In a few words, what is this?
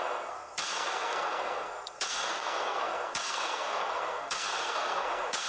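pistol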